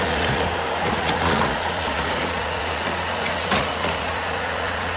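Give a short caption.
Bobcat T300 compact track loader's diesel engine running steadily as the machine drives about.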